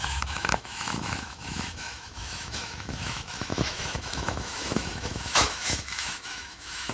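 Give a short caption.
Half-scale model Fieldhouse horizontal single-cylinder engine running steadily, its exhaust hissing in an even rhythm of short puffs.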